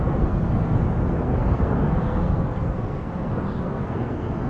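Distant, steady low rumble of an Airbus A340-313 on final approach to land, from its four CFM56 jet engines.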